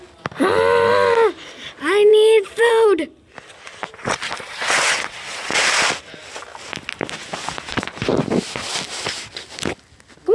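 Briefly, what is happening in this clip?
A person's voice making wordless vocal sounds in several short stretches.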